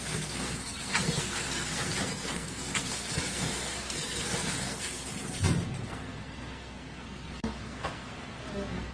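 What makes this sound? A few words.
water tap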